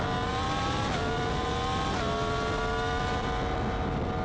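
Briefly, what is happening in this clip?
Yamaha R1M's crossplane inline-four engine, loud, heard from on board at track speed.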